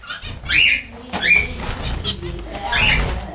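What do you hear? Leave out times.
Caged diamond doves.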